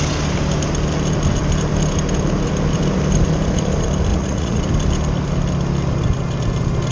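Motorcycle engine running steadily while riding, heard from on the bike with a constant rush of wind and road noise.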